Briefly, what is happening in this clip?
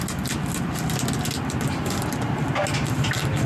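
A small engine running steadily as a low drone, with scattered light clicks and crackles over it.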